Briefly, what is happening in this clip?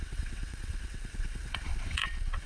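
Skis scraping over packed snow, with wind rumbling on the microphone.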